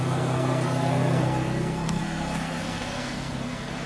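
A motor vehicle engine running with a steady low hum that grows a little fainter in the second half.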